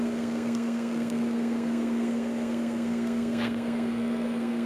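A steady low hum with an even background hiss, like a fan or household appliance running. There is a faint, brief rustle a little past halfway.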